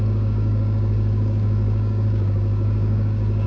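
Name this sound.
diesel engine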